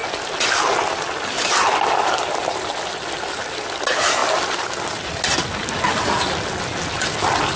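Long metal ladle stirring vegetable curry in a large metal pot, clinking sharply against the pot about six times over a faint, steady simmering hiss.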